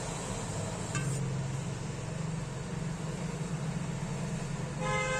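Steady low hum of background noise, with one short horn-like toot about five seconds in.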